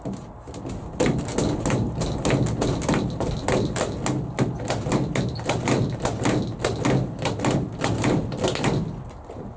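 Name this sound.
drill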